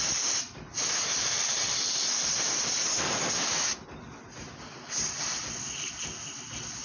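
Compressed-air blow gun hissing in blasts as it blows out a motorcycle throttle body's combined MAP/TPS sensor: a short blast, a long blast of about three seconds, then a softer one.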